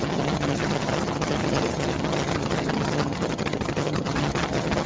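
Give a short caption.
Wind rushing over the microphone of a motorcycle at road speed, a steady dense hiss, with the bike's engine droning beneath it.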